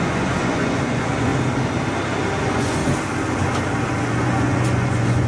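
Bus engine running steadily, heard from inside the moving bus, its low hum growing louder near the end. A brief hiss comes about two and a half seconds in, with a few light clicks.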